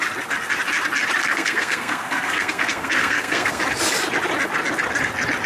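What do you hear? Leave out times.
A close-packed flock of mallards with green-winged teal among them, quacking and chattering without pause, many calls overlapping.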